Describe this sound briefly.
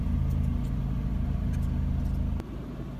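Car engine idling, heard close to its foil-wrapped tailpipe.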